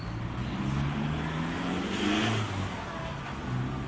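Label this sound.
vehicle engine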